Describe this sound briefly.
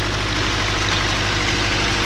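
Renault 651-2 tractor's diesel engine running steadily as it pulls and drives a New Holland 68 small square baler through the hay.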